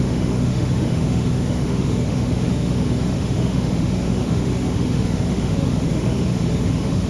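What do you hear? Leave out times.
Small aircraft's engine running steadily, heard from aboard: an even low hum with a few steady tones over rushing noise.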